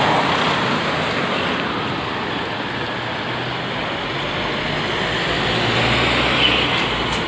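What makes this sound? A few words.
street traffic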